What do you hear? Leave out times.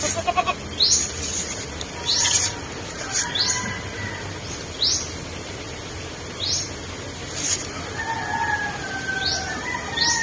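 Birds calling.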